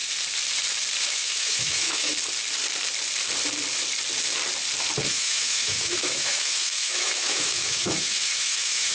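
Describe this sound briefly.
Pork-wrapped potato sticks frying in a pan, a steady sizzle.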